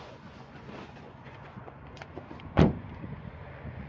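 A car door shutting with one loud slam about three-quarters of the way through, after a few small clicks and handling noises.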